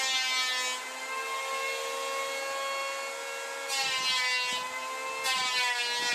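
A power saw cutting wood: a steady motor whine, with the cut turning louder and harsher at the start, about four seconds in and again near the end, before the saw stops.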